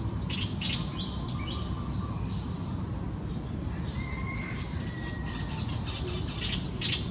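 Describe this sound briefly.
Small birds chirping.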